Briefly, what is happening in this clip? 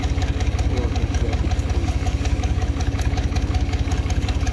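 Tractor engine idling steadily with an even low pulsing hum.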